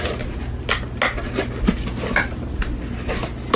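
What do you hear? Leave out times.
Small paperboard boxes handled and folded by hand: irregular sharp clicks and snaps of the card, with soft rustling between them.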